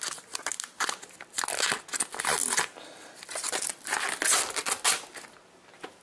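Plastic wrapping crinkling and crackling in irregular bursts as it is handled and pulled away from a boxed hard drive.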